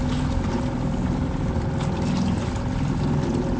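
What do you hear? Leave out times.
Small outboard motor running steadily at a constant speed as the boat moves along, with wind on the microphone and water noise.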